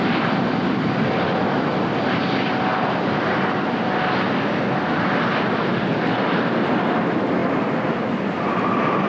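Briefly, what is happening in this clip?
Airbus A350-900 airliner's Rolls-Royce Trent XWB jet engines running at taxi power as it taxis out for departure.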